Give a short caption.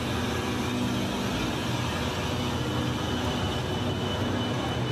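Steady rumble of a diesel-hauled passenger train at a station platform as its coaches begin to roll away.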